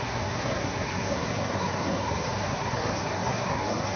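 Open-air field ambience: a steady low hum with faint, scattered bird chirps.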